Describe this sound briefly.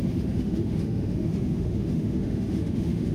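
Boeing 737-800's CFM56-7B jet engines heard from inside the cabin over the wing.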